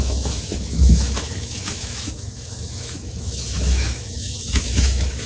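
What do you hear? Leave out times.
Rubber-gloved hands kneading, squeezing and pulling apart a thick wet paste of Comet cleaning powder mixed with Fabuloso and Ariel detergent in a stainless steel sink. The sound is an uneven run of wet squishing with soft crackles and dull low thumps.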